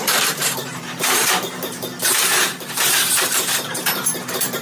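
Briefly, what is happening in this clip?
Irregular metallic clinks and knocks of tools and metal parts striking metal, a few loud strikes among lighter ones, over a faint steady hum.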